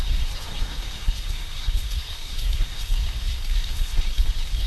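Low, uneven rumble of background room noise with a faint hiss and a few faint, irregular clicks.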